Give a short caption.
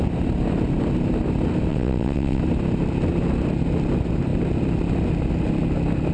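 Yamaha V Star 650 Custom's V-twin engine running steadily at highway cruising speed, heard close up from the handlebars, with wind and road noise over it.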